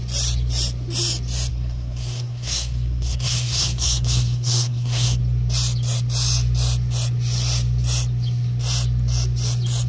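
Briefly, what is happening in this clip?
Aerosol lubricant sprayed in a string of short hissing bursts onto a rusty, sticking hood latch, over a steady low hum.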